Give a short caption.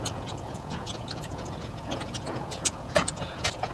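Close-up hand-eating sounds: fingers picking food from metal bowls and working it on a metal plate, and chewing, heard as faint scattered clicks and soft taps at irregular intervals.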